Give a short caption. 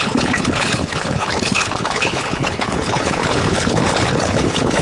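Footsteps of a group of soldiers hurrying through undergrowth, with rustling brush and rattling kit: a dense, irregular run of small knocks and crunches.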